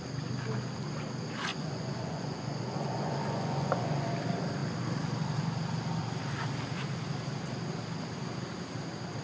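Steady high-pitched insect chorus over a low steady hum, with a few faint clicks.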